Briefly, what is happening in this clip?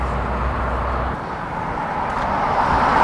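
A car passing on the road.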